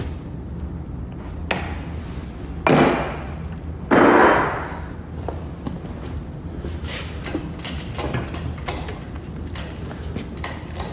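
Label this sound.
metal clank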